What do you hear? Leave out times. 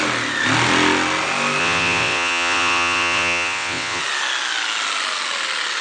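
Corded Ryobi jigsaw cutting through plywood, its motor pitch rising and falling as the cut goes on.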